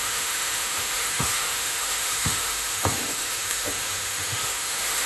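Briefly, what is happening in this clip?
Minced meat and onions sizzling in a frying pan, stirred with a wooden spatula that knocks against the pan now and then, irregularly, over a steady frying hiss.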